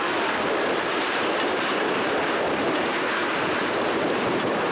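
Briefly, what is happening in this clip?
Airbus A321neo airliner on final approach with its landing gear down: a steady, loud rush of jet engine and airframe noise.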